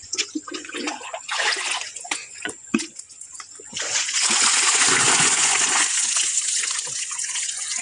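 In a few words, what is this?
pouring water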